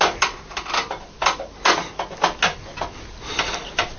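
Cross-head screwdriver undoing a graphics card's retention screw on a PC case's expansion-slot bracket: a run of small, irregular clicks and ticks, the sharpest a little under two seconds in.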